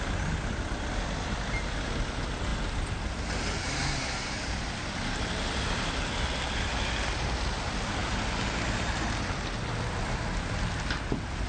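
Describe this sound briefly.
Road traffic at a busy junction: cars driving past close by, with a steady rumble.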